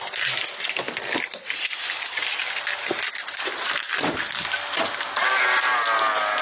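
Keys jangling among clicks, knocks and rustling as someone climbs out of a car and handles its door. About five seconds in, a steady pitched hum starts and holds.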